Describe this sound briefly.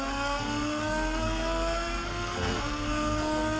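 Honda Insight drag car's engine on a full-throttle pass, heard from inside the cockpit. It holds steady revs.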